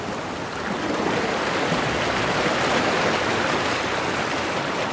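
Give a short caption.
Small sea waves breaking and washing onto a shallow shore in a steady wash.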